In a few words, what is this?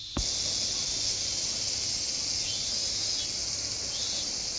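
cicada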